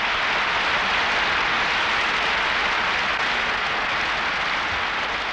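Large hall audience applauding: dense, steady clapping that fades near the end.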